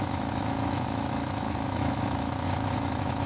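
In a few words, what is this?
power tiller engine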